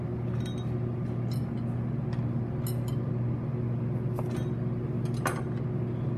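A scattering of sharp knife taps on a plastic cutting board as the ends are cut off a Japanese cucumber, with light clinks of steel and glass bowls being moved near the start. The strongest tap comes about a second before the end. Under it all runs a steady low machine hum.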